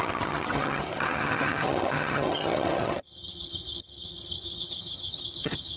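Insects chirping: a dense, hissing buzz that cuts off about three seconds in, then a steady, high, cricket-like trill with a short break soon after.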